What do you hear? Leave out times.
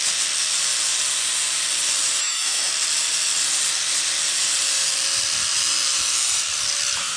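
Electric angle grinder running against a steel exhaust pipe, grinding the pipe end down to a clean surface for welding.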